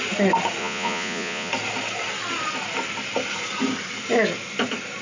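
A spatula stirring and scraping through curry simmering in a pressure-cooker pot, over a steady sizzling hiss of the hot gravy.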